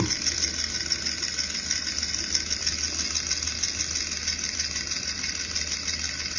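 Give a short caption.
Small geared motor of a novelty dog toy clipped to a power cord, rattling steadily in a fast, even tick.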